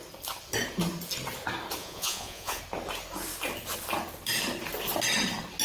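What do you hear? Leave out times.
Forks and spoons clinking and scraping irregularly on plates of chow mein, with noodles being slurped.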